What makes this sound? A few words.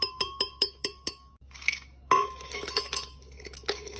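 spoon on glass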